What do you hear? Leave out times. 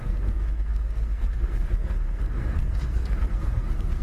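Steady low rumble of a moving car, engine and tyre noise heard from inside the cabin, with no impacts.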